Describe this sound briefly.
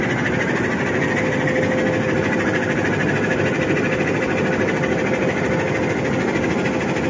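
Diesel locomotive idling close by, a loud steady engine sound.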